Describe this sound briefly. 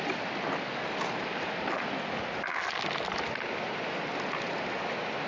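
River water rushing steadily.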